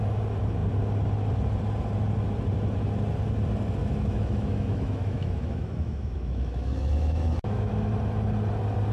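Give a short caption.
Caterpillar D6R XL crawler bulldozer's diesel engine running steadily under load while the machine works soil.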